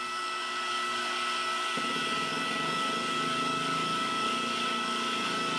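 Electric hydraulic press pump with a one-horsepower motor running with a steady whine. About one and a half seconds in, a lower buzzing drone joins as the control valve is eased open to drive the ram slowly.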